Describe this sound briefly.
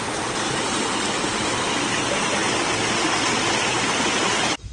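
Stream running over rocks, a steady rushing that grows a little louder.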